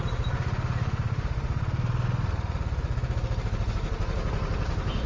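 Motorcycle engine running at low speed with an even pulsing beat as the bike rolls slowly and pulls in to park, easing a little after about two and a half seconds.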